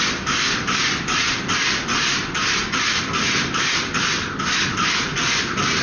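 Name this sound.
cloth wiping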